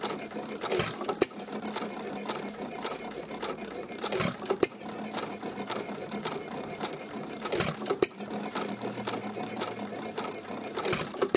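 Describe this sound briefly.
c. 1912 Domestic Type A 1½ hp sideshaft stationary engine running, its side shaft and valve gear clattering steadily.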